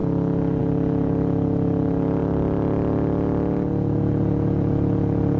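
Harley-Davidson Sportster 1200 Stage 4 V-twin engine running at a steady cruise, its note holding nearly even with a slight dip in pitch early on.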